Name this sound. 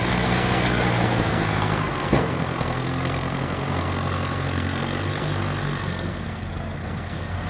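dump truck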